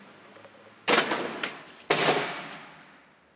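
Two loud crashes about a second apart, each dying away over about a second, from parts of a chain-reaction machine falling, such as a dresser drawer dropping to the floor.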